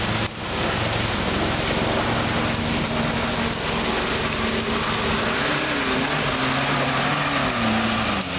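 Off-road 4x4's engine working under load as it climbs out of a muddy rut, its pitch wavering up and down in the second half, over a steady hiss.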